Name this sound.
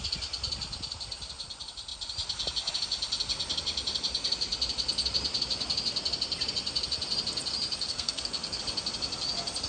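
model steam locomotive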